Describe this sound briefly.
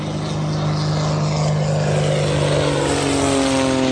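Single-engine propeller aerobatic plane making a low fly-past.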